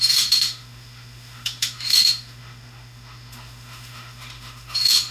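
Plastic Connect 4 checkers dropping into the upright grid, each one rattling down its column in a short, clicky clatter. About four such clatters, a second or two apart.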